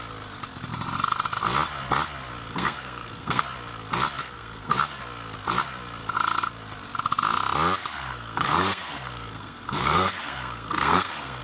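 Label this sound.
scooter engine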